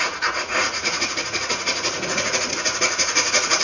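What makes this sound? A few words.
pen on paper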